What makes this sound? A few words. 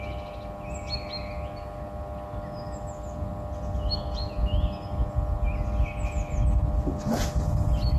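bird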